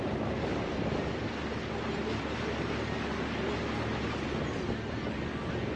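Steady wind noise on the microphone over the low, even hum of the pontoon boat's motor running.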